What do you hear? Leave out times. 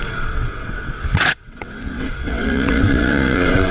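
KTM 300 two-stroke dirt bike engine revving up and falling back again and again while riding a rough trail, with rattling and scraping from the bike.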